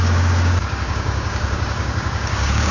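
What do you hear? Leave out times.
Stick-welding arc crackling and hissing as a steel bracket is tacked in place, over the steady drone of an engine.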